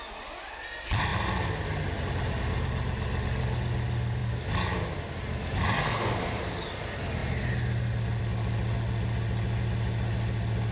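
Bugatti Veyron 16.4 Super Sport's 8.0-litre quad-turbocharged W16 engine starting: it catches suddenly and loudly about a second in and settles into a fast idle. It is blipped twice around the middle, then idles steadily until it fades out near the end.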